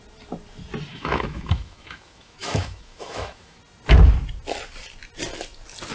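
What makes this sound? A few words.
car door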